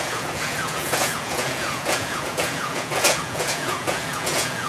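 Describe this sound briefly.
Robosapien RS Media toy robots walking: gear motors whirring in rising and falling pitch, with irregular plastic clicks and taps from their moving feet and joints.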